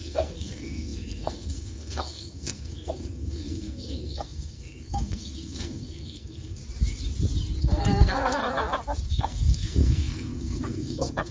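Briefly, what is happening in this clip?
A flock of backyard hens feeding, with short clucks now and then and many quick pecking taps.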